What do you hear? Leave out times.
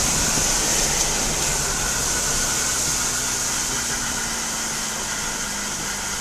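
Car engine and tyre noise heard from inside the cabin while driving on a wet road.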